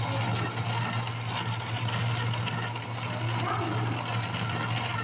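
Philips countertop blender running steadily, its motor humming as it blends a jug of drink.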